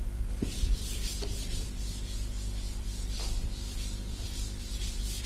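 Chalkboard being wiped clean with a duster: a series of quick scraping strokes, starting about half a second in.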